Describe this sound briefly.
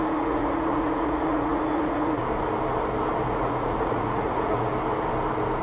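Large metal lathe running, facing an aluminium block in a four-jaw chuck with a polycrystalline diamond insert: a steady machine hum with held tones and the cutting noise of the aluminium.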